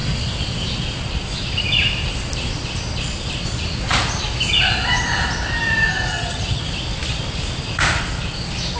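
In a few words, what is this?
rifle shot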